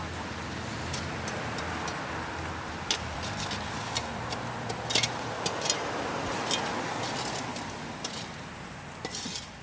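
Mulch being spread around a newly planted tree: irregular scrapes and clicks over the steady drone of an engine running.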